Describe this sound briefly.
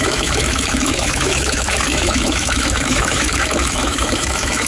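Water pouring in a thin stream from a spout into a plastic tub of water, a steady trickle and splash.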